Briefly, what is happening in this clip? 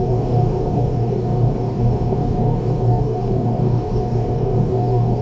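A steady, unchanging low hum with a faint constant whine above it.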